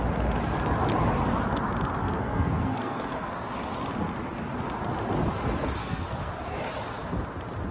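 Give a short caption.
Outdoor street ambience: wind buffeting the microphone over the hiss of road traffic.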